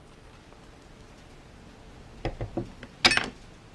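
Handling noise as the bass parts are moved on the bench: a few soft knocks about two and a half seconds in, then one sharp clink a little after three seconds.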